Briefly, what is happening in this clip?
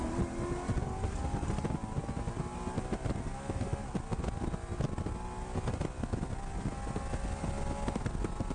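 BMW E92 M3's V8 engine at full throttle, heard from inside the car, rising through the revs with an upshift.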